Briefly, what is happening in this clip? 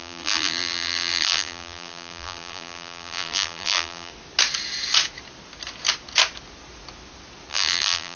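Nikon F2 35mm SLR's mechanical shutter fired over and over, the shutter speed dial turned between shots. Each release is a pair of crisp clicks.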